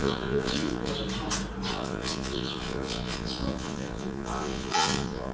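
Spoon scraping the flesh and seeds out of a halved pumpkin, a run of short scrapes and clicks over a steady low hum. A single sharp knock near the end.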